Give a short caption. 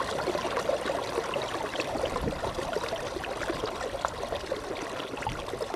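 River water flowing steadily, an even, unbroken rush of water.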